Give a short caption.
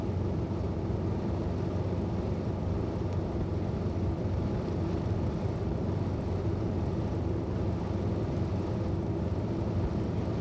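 Steady, loud drone of a 2002 NABI 40-LFW transit bus dominated by its fan.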